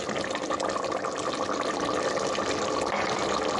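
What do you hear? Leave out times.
Black chickpea curry bubbling at a boil in a steel cooking pot on the stove, a steady sound broken by a few sharp clicks.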